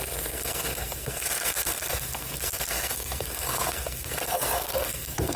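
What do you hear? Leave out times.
Spinach wrap batter cooking in an oiled frying pan, a low steady sizzle.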